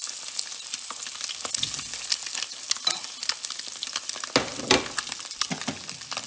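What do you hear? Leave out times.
Masala-coated boiled eggs frying in hot oil in a stainless steel pan: a steady sizzling crackle, with a few sharper clicks as a fork moves the eggs against the pan.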